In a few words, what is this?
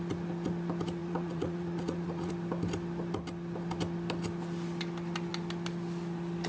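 knife scraping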